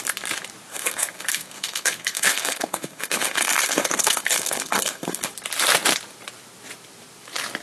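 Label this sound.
pack wrapper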